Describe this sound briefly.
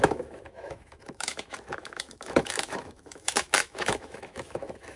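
Clear plastic shrink wrap being torn and peeled off a cardboard collection box.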